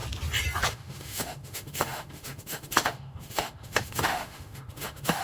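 Dry sand and cement being stirred by a gloved hand in a plastic basin: a series of irregular, gritty scrapes.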